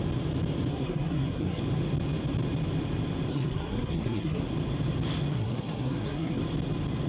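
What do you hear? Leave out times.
Airliner's jet engines running at taxi power, heard inside the passenger cabin: a steady low rumble with a thin high whine over it.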